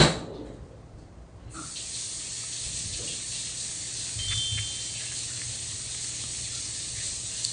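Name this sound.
water tap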